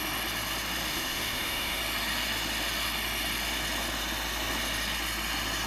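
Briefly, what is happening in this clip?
Dry ice blaster's nozzle jetting compressed air and dry ice pellets against a tyre to clean it.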